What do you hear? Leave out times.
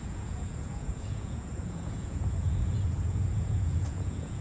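Outdoor evening ambience of insects: a steady high-pitched insect drone.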